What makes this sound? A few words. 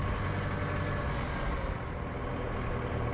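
tractor engine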